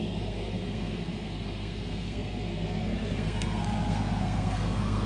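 Generator engine running steadily, a low hum that grows gradually louder.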